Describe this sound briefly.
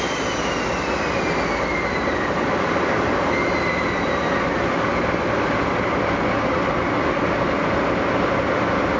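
C58 steam locomotive standing in steam, hissing steadily with faint steady tones beneath.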